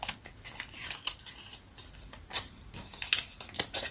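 Folded paper fortune teller being handled and flexed open: faint, scattered paper crackles, rustles and soft clicks.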